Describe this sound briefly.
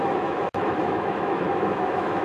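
Steady road noise inside a moving car: tyre rumble and engine hum at cruising speed, picked up by a dashcam.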